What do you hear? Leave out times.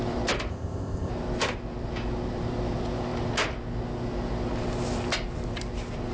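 Carrier dual-circuit rooftop air-conditioning unit running steadily, its two three-phase Tecumseh hermetic compressors and condenser fan on while the refrigerant charge is checked, giving an even, steady hum.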